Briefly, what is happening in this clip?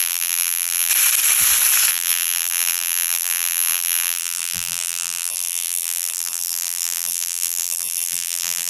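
Beef steak sizzling on a hot stone slab over a wood fire.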